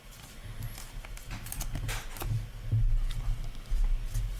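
Upper Deck hockey trading cards being handled and set down on stacks, giving a few faint light clicks and rustles over a steady low hum, with soft low bumps near the end.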